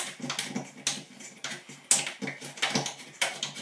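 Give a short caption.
Irregular small clicks, taps and scrapes of hand tools against metal and rubber drain parts as work goes on at a bathtub's overflow opening.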